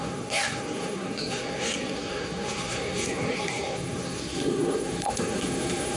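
Vegetable peeler scraping the skin off a whole beetroot held in the hand, with small scrapes and clicks and one sharp click about five seconds in.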